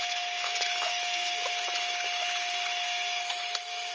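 Crackling hiss of hot water with rice in a steel pot on an induction cooker, full of small ticks, over one steady high whine.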